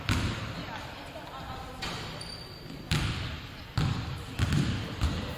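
Basketballs bouncing on a hardwood gym floor: about six irregular bounces, two early on and four in the second half, each with a short echo in the hall.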